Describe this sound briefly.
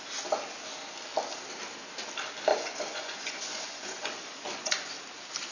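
Wooden spoon stirring a thick, sugary fruit mixture in an aluminium pot.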